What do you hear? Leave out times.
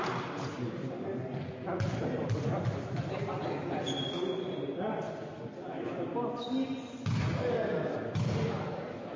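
A sepak takraw ball being kicked back and forth in a rally, a run of sharp smacks echoing around a large hall, with players shouting.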